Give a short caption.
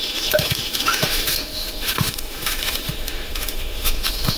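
Wooden sticks of firewood knocking together as they are picked up and moved by hand at a woodpile, with a few sharp wooden knocks standing out.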